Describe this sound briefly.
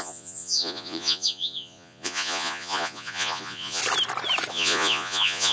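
Small birds chirping in the background.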